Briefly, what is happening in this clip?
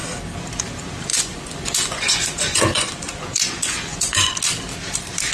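Thick, hard dark-green shell of a large boiled egg being cracked and picked off by fingers: irregular sharp clicks and small crackles.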